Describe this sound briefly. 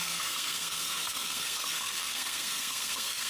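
White snapper frying in hot oil in a skillet, a steady, even sizzle.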